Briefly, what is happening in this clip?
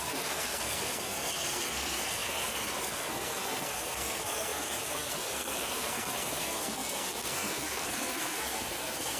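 Shallow rocky stream rushing over stones, a steady, even sound of flowing water.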